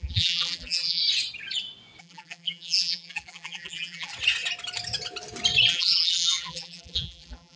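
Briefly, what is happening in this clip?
A colony of budgerigars chattering and chirping.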